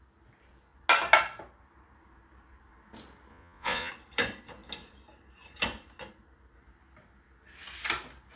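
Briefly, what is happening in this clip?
Plates and bowls clattering and clinking as they are set into a dishwasher's wire rack: a string of irregular knocks and clinks.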